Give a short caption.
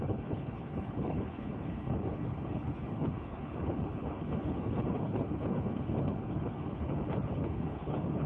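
Wind buffeting the microphone, rumbling and gusting irregularly, over a steady low drone with a few faint steady whining tones.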